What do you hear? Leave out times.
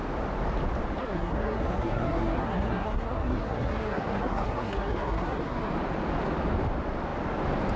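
Steady rush of wind buffeting the microphone over choppy surf, with waves and water sloshing around the wader.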